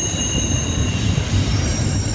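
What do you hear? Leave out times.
Double-stack intermodal well cars rolling past on a curve over a steady rumble of wheels on rail.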